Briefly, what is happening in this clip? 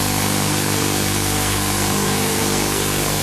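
Steady hiss with a low, unchanging hum: the noise floor of an old analog videotape recording, with no hoofbeats or other distinct sounds standing out.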